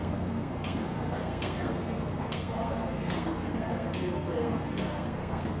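Footsteps scuffing at a slow walking pace, about one step a second, over indistinct background voices and a steady low hum.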